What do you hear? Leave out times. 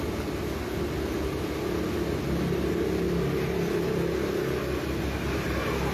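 Street traffic.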